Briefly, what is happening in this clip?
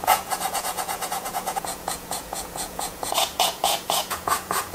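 Soft pastel and pastel pencil rubbing and scratching across paper in quick back-and-forth strokes.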